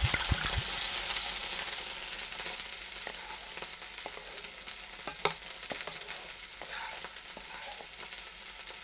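Tamarind soaking water poured into a hot pan of fried masala, sizzling loudly as it hits, then settling into a softer steady sizzle as the masala is stirred with a wooden spatula. A single sharp knock about five seconds in.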